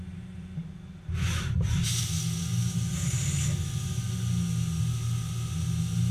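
Haas ST10 CNC lathe running with a steady low hum; about a second in, a sudden rush as the tool turret moves in and flood coolant comes on, then a steady coolant-spray hiss over faint machine whine.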